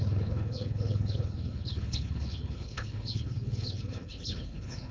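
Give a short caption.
Small birds chirping in the background, many short high calls, over a low steady rumble.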